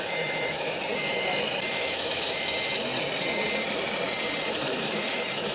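Reversing beeper of a radio-controlled scale model construction truck: a single high beep repeating a little more than once a second, over a steady background din.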